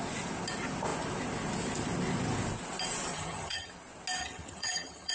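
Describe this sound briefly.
A spoon stirring runny chocolate icing in a bowl, dissolving the powdered sugar.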